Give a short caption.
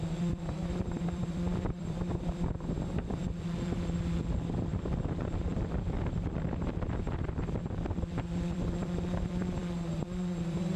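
Quadcopter's electric motors and propellers whining steadily, heard from a camera mounted on the craft, a hum of several steady pitches.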